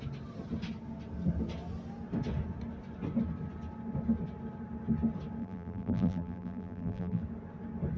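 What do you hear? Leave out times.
Diesel passenger train heard from inside the carriage while running: a steady low rumble of engine and wheels on rail.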